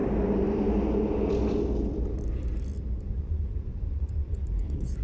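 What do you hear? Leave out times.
Low, steady rumble of road traffic on the bridge overhead.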